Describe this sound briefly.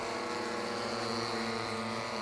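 Engines of several radio-controlled model Stampe biplanes flying in formation. Their tones overlap and drift up and down in pitch as the planes pass and change throttle.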